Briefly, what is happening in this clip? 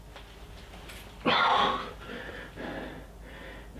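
A man breathing hard during slow push-ups.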